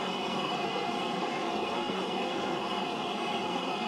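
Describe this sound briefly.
BR Standard Class 5 steam locomotive No. 73082 standing with a steady hiss of escaping steam.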